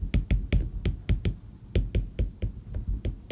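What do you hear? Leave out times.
Stylus tapping and clicking on a tablet screen as a line of words is handwritten.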